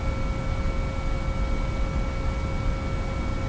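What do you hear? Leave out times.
Binaural-beat track of pure sine-wave tones: several steady tones at different pitches, from mid to very high, held without change over an even bed of hiss with a low rumble underneath.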